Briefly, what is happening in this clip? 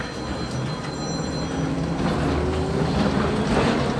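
Iveco Socimi 8820 trolleybus heard from inside while under way.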